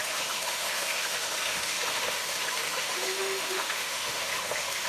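Chicken drumsticks deep-frying in hot oil in an electric deep fryer: a steady sizzle with fine, constant crackling.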